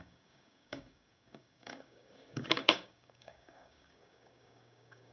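Hands handling a small plastic makeup compact: a few soft clicks and rustles, with a louder scraping rustle about two and a half seconds in.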